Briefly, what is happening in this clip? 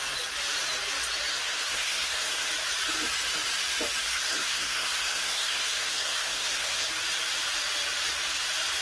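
Stick-welding arc, likely from a 7018 electrode on a Titanium Unlimited 200 welder.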